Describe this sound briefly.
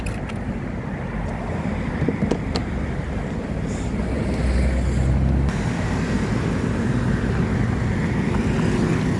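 Road traffic.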